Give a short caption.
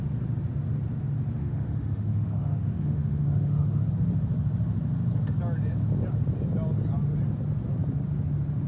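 A boat's motor runs steadily with a low drone as the boat cruises.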